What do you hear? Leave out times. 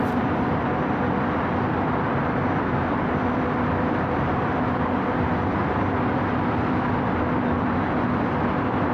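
Steady, unbroken rush of wind and far-off city traffic heard from high above the streets, with a faint low hum running through it.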